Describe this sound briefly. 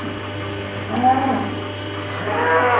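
Holstein cattle mooing: about five calls.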